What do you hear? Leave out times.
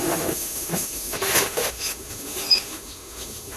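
Water spraying from a garden hose onto a car, in irregular hissing bursts as the spray is swept over it.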